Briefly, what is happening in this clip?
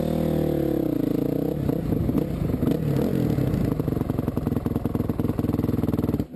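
Dirt bike engine running at a steady idle.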